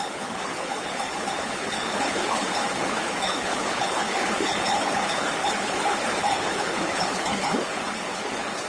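Shallow mountain stream rushing steadily over a small rocky cascade, with the bells of grazing cows clinking irregularly.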